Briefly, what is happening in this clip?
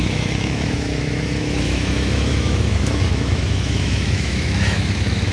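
Motor vehicle engine running steadily while on the move.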